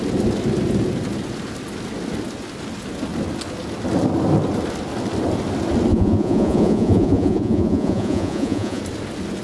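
Rolling thunder rumbling in long swells, loudest about five and a half to seven and a half seconds in, over steady heavy rain.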